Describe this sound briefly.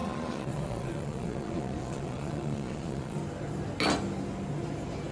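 A chef's knife and a wooden cutting board being handled on a kitchen worktop: a few sharp knocks and clicks over a steady low hum.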